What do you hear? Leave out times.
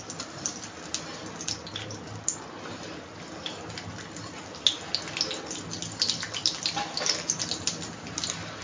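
Mustard seeds sizzling in hot oil in a small stainless-steel kadai, with irregular small ticks and pops.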